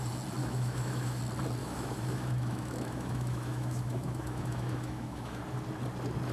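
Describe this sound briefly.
A small fishing boat's single engine running steadily under way, a constant low hum, with water rushing along the hull and wind on the microphone.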